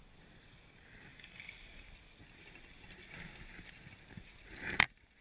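Skis sliding and scraping over packed snow, a steady hiss, with one sharp knock about four and a half seconds in.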